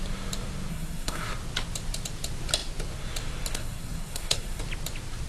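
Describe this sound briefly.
Irregular clicks of computer keys and mouse buttons, some in quick pairs, over a low steady hum.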